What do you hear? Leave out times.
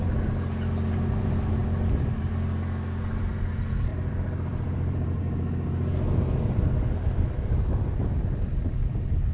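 Fishing boat's engine running with a steady low hum.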